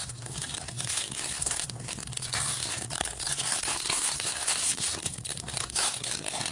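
Plastic wrapping on a box of hockey trading cards being torn open and crumpled by hand, a dense crackling crinkle throughout.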